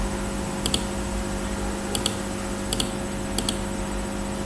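Computer mouse clicking five times at uneven intervals. Each click is a quick press-and-release pair, heard over a faint steady electrical hum.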